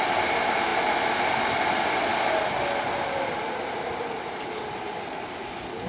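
ChS4 electric locomotive standing at the train with its onboard machinery running: a steady, even hum that eases a little toward the end.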